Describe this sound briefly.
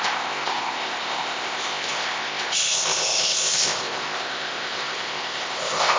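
Stud welding gun firing shear studs through steel floor decking.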